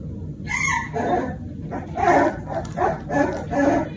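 A four-week-old American Bully puppy crying in a run of short, high yelps and whines, about two a second.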